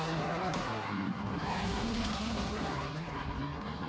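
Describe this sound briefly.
Ford Fiesta rally car's engine revving hard, rising and falling again and again as it is held in a drift, with its tyres skidding on the pavement.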